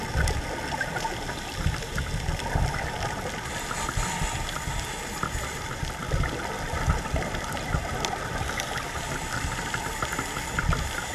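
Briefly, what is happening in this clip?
Muffled underwater sound picked up by a diving camera in its housing: a scuba diver's exhaled bubbles gurgling in irregular low rumbling bursts, over a steady faint hum with a few scattered clicks.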